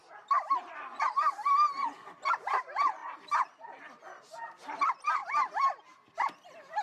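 Young German Shepherd giving rapid, high-pitched barks and yips in quick bursts while restrained and worked up by a decoy for bite work. The barks come in clusters, pause briefly midway and thin out to single calls near the end.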